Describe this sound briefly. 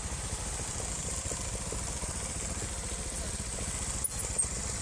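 Trials motorcycle engine running at low to moderate revs, its note rising and falling with the throttle as the bike rides down a rough dirt forest trail.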